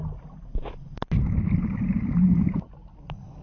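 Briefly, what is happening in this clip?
Muffled underwater gurgling and low rumble from scuba diving, coming and going in bursts like a diver's exhaled bubbles, with a few faint clicks.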